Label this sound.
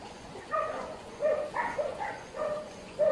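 dog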